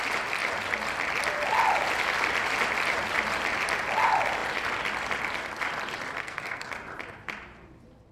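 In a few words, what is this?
crowd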